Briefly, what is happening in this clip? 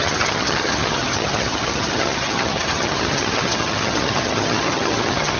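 Steady rain falling on a wet street, lawns and parked cars, an even hiss.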